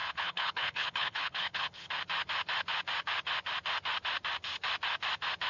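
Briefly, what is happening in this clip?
Spirit box (ghost box) sweeping through radio stations.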